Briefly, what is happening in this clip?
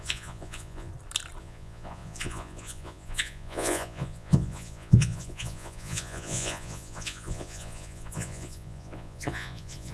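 Close-up chewing and mouth sounds of a person eating rice and egg curry by hand: wet smacking, many small clicks and soft squishes of food in the mouth.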